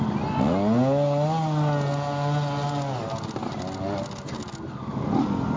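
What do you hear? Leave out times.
Trials motorcycle engines revving up and dropping back several times as riders work through rocky obstacles, with voices around them.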